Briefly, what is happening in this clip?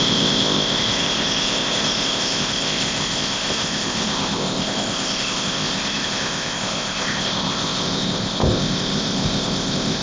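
A large band saw runs steadily while it rip-cuts willow logs into slabs for cricket bat clefts. A high cutting noise comes and goes in long stretches as the blade passes through the wood.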